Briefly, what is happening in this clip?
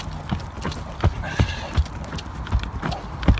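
Running footsteps thudding on a packed dirt trail in a rapid, uneven beat, with the handheld phone jostling.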